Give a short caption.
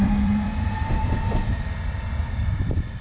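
Newag Dragon E6ACTa electric locomotive passing and moving away.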